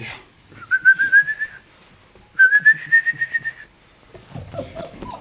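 Two long, steady whistles, each about a second long and slightly rising, whistled to a puppy. Near the end the puppy answers with short, falling whimpers.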